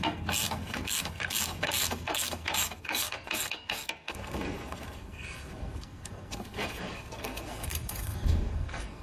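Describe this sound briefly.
Hand ratchet wrench clicking in quick, even runs as bolts are undone, with scattered metallic clinks of tools and connectors; a faint steady low hum runs underneath.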